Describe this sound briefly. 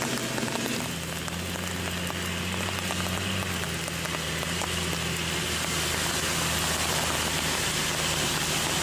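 Claas Jaguar 965 forage harvester running steadily under load while chopping maize: a steady engine drone under a strong hiss from the chopper and crop flow.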